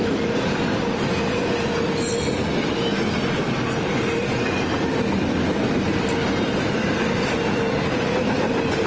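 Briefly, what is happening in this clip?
Double-stack intermodal freight cars rolling past close by: a steady heavy rumble and clatter of steel wheels on rail. A thin steady wheel-squeal tone runs under it, and a few brief high screeches cut through now and then.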